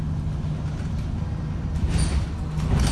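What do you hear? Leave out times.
ADL Enviro350H bus engine running, heard from inside the bus.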